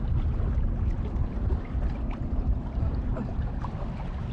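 Water gurgling and lapping against the hull of a moving boat, over a steady low rumble of wind on the microphone.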